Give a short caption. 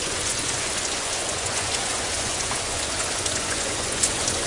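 Waterfall: a steady rush of falling water with a fine pattering texture, even in level throughout.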